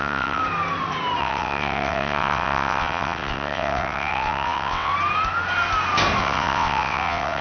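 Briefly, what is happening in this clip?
Police car siren wailing in a slow rise and fall of pitch, two full cycles, over a steady vehicle engine drone.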